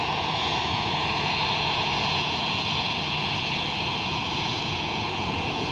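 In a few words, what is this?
jet airliner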